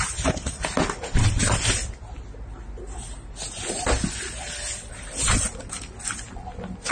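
Nylon fabric of a tactical backpack rubbed and handled by hand: irregular scratchy rustles with a few short clicks and knocks from webbing and buckles.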